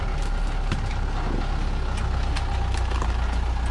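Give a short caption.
Log truck's engine running hard and steadily, labouring on a steep loose-dirt slope.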